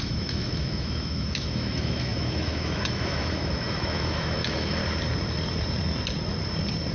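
A shuttlecock being hit back and forth in a rally: five sharp hits, about one every one and a half seconds, over a steady low rumble and a thin high whine.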